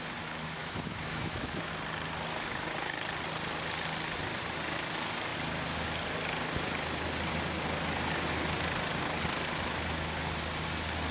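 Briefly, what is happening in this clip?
OH-58D Kiowa Warrior helicopter running close by, with a steady low rotor beat under a wide rushing noise and a thin high turbine whine, as one hovers just above the ground to land.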